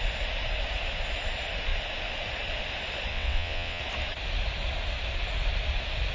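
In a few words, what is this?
jet airliner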